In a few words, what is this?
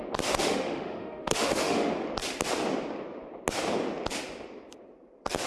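firework battery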